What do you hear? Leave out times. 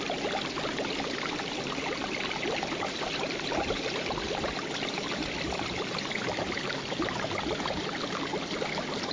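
Steady sound of water running in a tropical saltwater aquarium: an even hiss with fine crackling.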